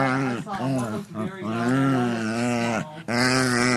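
A Shih Tzu making drawn-out, Chewbacca-like groaning vocalizations. There are about four pitched calls separated by short breaks, and the longest, about a second and a half, is in the middle.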